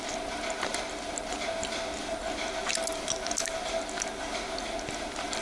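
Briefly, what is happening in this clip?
Sparse crunching and chewing of a homemade slate-pencil lollipop, dried slate-pencil paste on a stick, bitten close to the microphone.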